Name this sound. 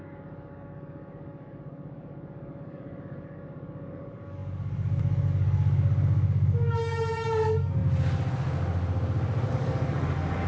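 diesel train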